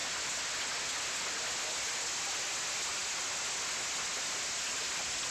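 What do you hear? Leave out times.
Heavy hail pelting down on the ground, shrubs and trees, a loud, steady hiss of countless small impacts.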